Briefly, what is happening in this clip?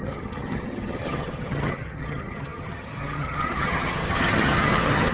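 1/10-scale RGT Rescue LC70 RC crawler's electric motor and gears whining, the pitch rising and falling with the throttle as it climbs over rock.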